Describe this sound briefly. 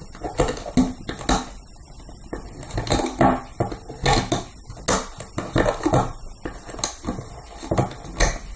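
Irregular small clicks and snaps of rubber loom bands being lifted off the plastic pins of a loom with a hook, with a louder snap now and then.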